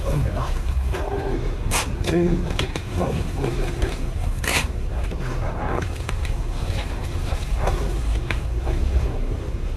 Sao Paulo, Liberdade, household supply store
- Liberdade, São Paulo, Brazil